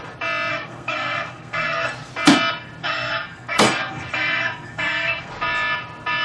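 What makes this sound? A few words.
alarm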